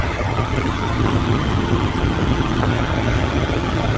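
Steady low hum and rushing air inside a parked 2020 Chevrolet Equinox's cabin, with the engine idling and the climate-control fan blowing.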